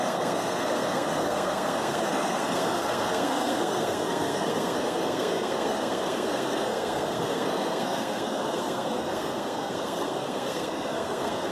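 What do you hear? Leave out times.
A river in flood rushing over rapids and submerged branches.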